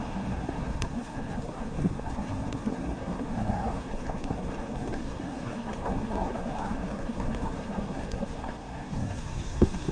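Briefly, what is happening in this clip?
Underwater sound picked up by a diving camera: steady, muffled water noise with bubbling and gurgling swells and many scattered faint clicks.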